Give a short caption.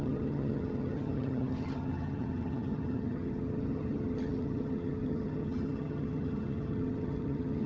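LG front-loading washing machine running with its drum turning at a steady speed.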